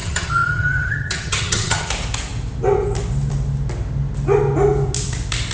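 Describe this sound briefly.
Dogs barking a few short times, over many sharp taps and a steady low hum.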